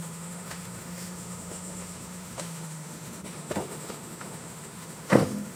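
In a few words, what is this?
insects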